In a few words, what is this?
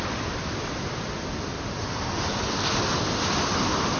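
ocean waves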